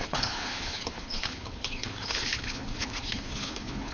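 Fabric grass-catcher bag being fitted onto its metal wire frame: scattered light clicks and rustles as the bag's plastic hook-on clips are worked over the frame.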